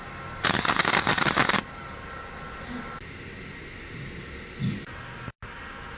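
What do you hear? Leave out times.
CO2 laser marking machine firing as it marks a QR code onto a circuit board.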